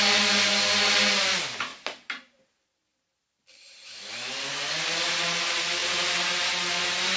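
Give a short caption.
Electric motors and propellers of a tethered homemade quadcopter spinning up and running at hover, a loud steady whir of several tones.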